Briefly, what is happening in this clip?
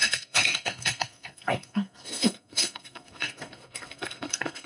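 Close-up eating sounds: a mouthful of noodles being slurped and chewed, with light clicks of chopsticks against china dishes.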